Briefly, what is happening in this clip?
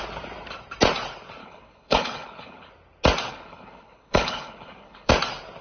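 Handgun firing at distant steel targets. There are a few fainter cracks early on.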